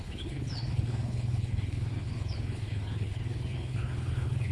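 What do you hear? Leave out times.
Small birds chirping on and off, short high calls that drop in pitch, over a steady low hum.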